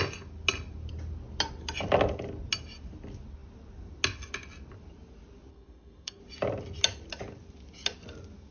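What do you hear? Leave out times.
Metal spoon scraping and clinking against a glass baking dish while lifting out pieces of barfi, in a series of sharp, irregular clicks and taps.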